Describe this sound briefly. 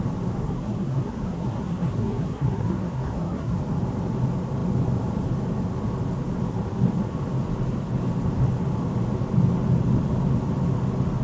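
Steady low rumble of road and engine noise inside a car cruising at about 75 km/h, picked up by the windscreen-mounted dash cam's microphone.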